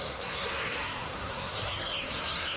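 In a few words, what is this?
bird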